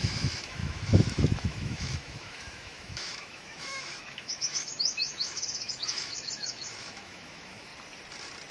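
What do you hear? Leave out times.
Outdoor birdsong: high chirps repeating at an even pace.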